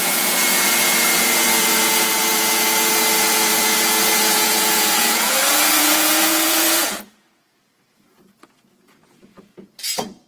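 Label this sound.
chainsaw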